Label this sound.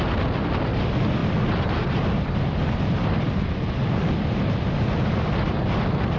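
wind noise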